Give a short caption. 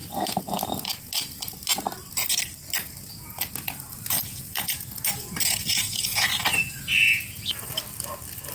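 Pestle pounding garlic and chilies in a stone mortar.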